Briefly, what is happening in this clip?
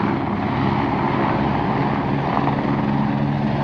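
Two Eurocopter AS350 Squirrel helicopters flying in close formation.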